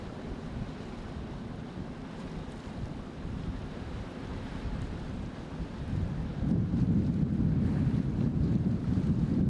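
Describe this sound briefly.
Wind rumbling on the microphone over waves at an inlet, with a boat's engine in the mix.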